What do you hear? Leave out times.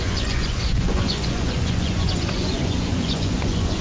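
Small birds chirping in many short, high notes over a steady low hum of background noise.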